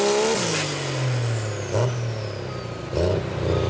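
Dodge Ram diesel pulling truck at full throttle, its engine note wavering up and down. About half a second in the throttle is lifted and the engine falls away to a low idle as the pull ends. It is then blipped in a few short bursts.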